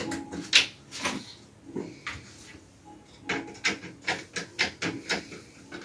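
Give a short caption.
Irregular small clicks and ticks of a screwdriver turning out screws from the plastic housing of a third brake light.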